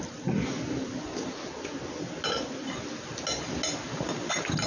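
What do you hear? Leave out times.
Tableware sounds during a meal.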